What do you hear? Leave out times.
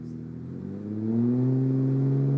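Toyota Landcruiser 80 series engine revving hard under load on a steep hill climb.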